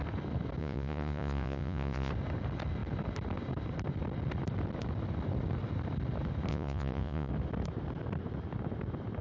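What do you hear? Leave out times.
A Honda NXR 150's single-cylinder engine running at a steady cruising speed under heavy wind rush on the microphone, with frequent brief crackles.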